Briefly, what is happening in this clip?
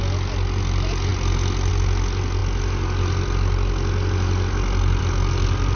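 Diesel engine of a Mahindra Yuvo 475 DI tractor running loud and steady under load as it tries to pull out of deep mud.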